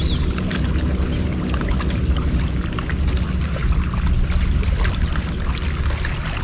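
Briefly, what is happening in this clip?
Water lapping and trickling against the hull of a small pontoon fishing boat, over a steady low rumble.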